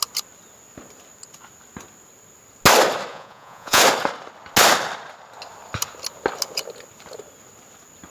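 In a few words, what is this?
shotgun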